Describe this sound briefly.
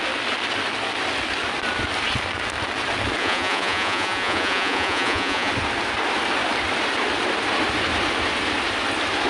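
Steady rain falling, an even hiss with a few faint single drip-like taps.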